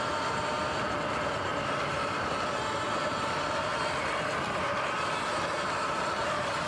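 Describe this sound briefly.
Sur-Ron X electric dirt bike under way: the whine of its electric motor and drivetrain, its pitch drifting slowly up and down with road speed, over a steady rushing noise.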